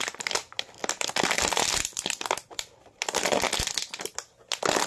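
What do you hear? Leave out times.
Thin plastic water bottle being squeezed and crushed by hand, its walls crackling and crinkling in repeated bursts with short pauses between squeezes.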